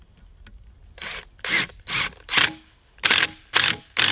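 Cordless driver spinning in about seven short bursts, starting a little over a second in, tightening the clamp of a rubber coupling down onto 1¼-inch vinyl tubing.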